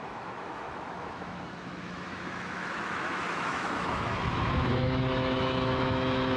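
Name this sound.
traffic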